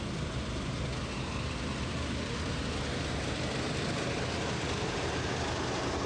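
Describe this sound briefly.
A steady low engine hum, like an engine idling, under a constant wash of outdoor noise.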